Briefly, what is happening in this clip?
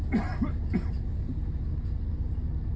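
Alexander Dennis Enviro400MMC double-decker bus engine running with a steady low hum while the bus waits in slow traffic, heard from inside on the upper deck.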